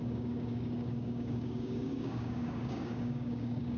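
Electric motor of a churro-extruding machine running steadily, turning the screw augers that push the chilled churro dough through the machine: a loud, even hum with a steady tone.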